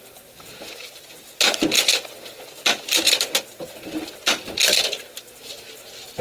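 Airsoft gunfire: sharp clacks in short rapid clusters, four bursts with quiet gaps between.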